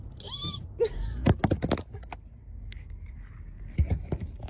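A phone being handled and knocked about inside a car: a cluster of sharp clicks, knocks and low thumps about a second in, and another near the end. Just before the first cluster there is a short, rising squeak.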